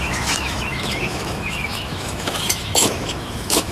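Soft rustles and about three short taps as gloved hands push sedum cuttings into the soil and firm it around them, over faint bird chirps.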